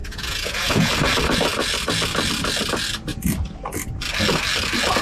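Big-game conventional fishing reel being cranked under heavy load, its gears and ratchet giving off a run of irregular clicks as line is wound in against a hooked fish.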